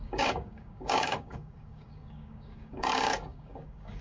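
Three short ratchet-wrench strokes, snugging up the nut on the bottom of a new engine mount.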